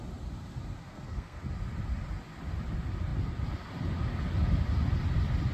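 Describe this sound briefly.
Wind buffeting the microphone over the wash of breaking surf, a loud rumbling rush that rises and falls.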